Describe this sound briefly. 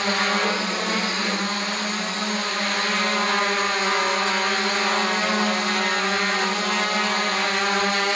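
DJI F550 hexacopter hovering on its six motors and 8x4.5 propellers: a steady drone made of many stacked tones, with a thin high whine above them.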